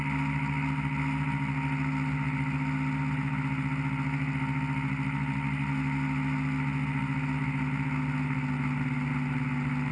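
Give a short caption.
Electric motors and propellers of a tricopter whirring steadily in flight, picked up by its onboard GoPro camera.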